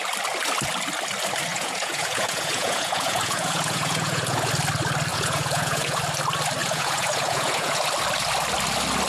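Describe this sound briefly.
Water splashing and churning steadily as a dense mass of hybrid magur catfish thrash at the surface of a crowded pond.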